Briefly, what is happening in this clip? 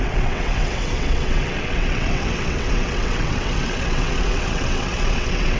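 Crowd and road noise.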